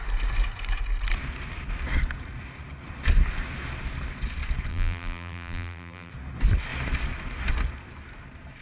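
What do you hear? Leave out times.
Mountain bike riding fast down a dirt downhill trail, heard from a helmet camera: wind buffeting the microphone in a low, rising and falling rumble.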